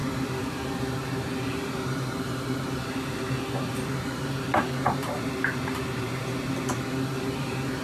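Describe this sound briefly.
A steady electrical hum from running bench equipment.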